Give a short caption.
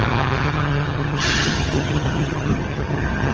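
PESA SA132 diesel railbus passing close along the platform.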